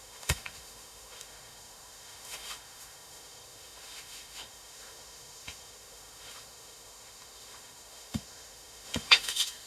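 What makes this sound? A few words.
knocking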